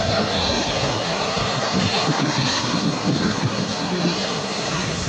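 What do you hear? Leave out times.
Jet engines of a Boeing 787-10 airliner running during its landing rollout on the runway: a loud, steady roar.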